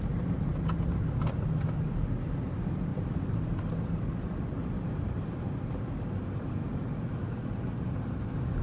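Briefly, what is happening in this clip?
Car driving slowly, heard from inside the cabin: steady low engine and road noise.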